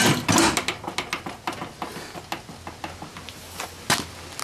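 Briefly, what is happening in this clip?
Irregular metallic clicking from tools and hardware.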